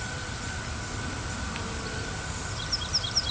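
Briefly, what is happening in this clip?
Steady low outdoor rumble.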